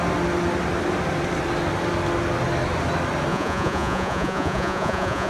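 Steady mechanical hum with a few low steady tones held throughout, over a constant noisy rush.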